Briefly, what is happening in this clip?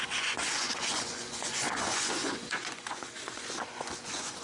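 Paper pages of a printed brochure rustling and crackling as they are handled and turned by hand, with a few sharp clicks and crinkles.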